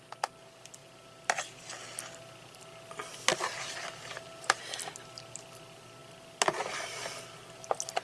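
Metal spoon scraping and knocking against a plastic mixing bowl while thick, creamy soup mixture is worked out of it into a casserole dish, with soft wet plops. The scrapes and taps come in short irregular clusters.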